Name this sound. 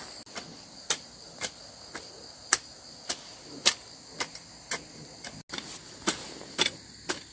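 hoe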